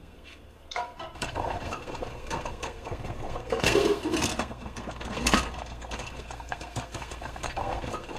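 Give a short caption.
Kitchen clatter of a ceramic bowl, steel pot and lid.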